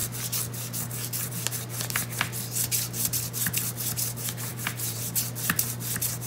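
Wax crayon rubbed quickly back and forth over paper laid on a leaf, making a leaf rubbing: a rapid, scratchy scraping of many short strokes.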